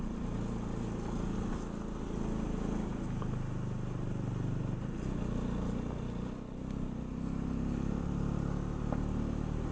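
Motorcycle engine running at low, fairly steady revs, heard from the rider's seat, over a steady rush of wind and road noise.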